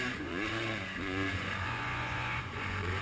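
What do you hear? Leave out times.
Off-road vehicle engine revving up and down again and again as it is ridden along a trail, over a steady rushing noise.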